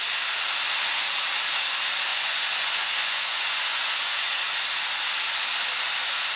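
Steady hiss of escaping steam, starting suddenly and holding level.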